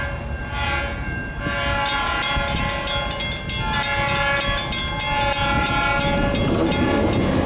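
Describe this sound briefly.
Diesel locomotive horn, a Leslie RS3L, sounding a series of long and short blasts over the low rumble of the moving train.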